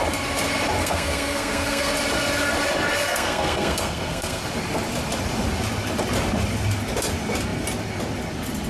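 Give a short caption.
Keifuku Electric Railroad (Randen) tram running along the track, heard from inside the car.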